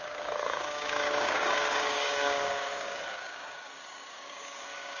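Large radio-controlled scale model helicopter flying past, its engine and rotor giving a steady high-pitched whining buzz that swells to a peak about two seconds in and then fades.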